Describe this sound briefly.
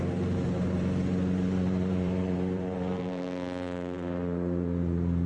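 Cessna 182's piston engine and propeller at full takeoff power during a ground roll on a gravel bar. It is a steady, many-toned engine drone.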